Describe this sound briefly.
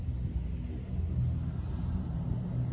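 Low, steady diesel rumble of an approaching locomotive.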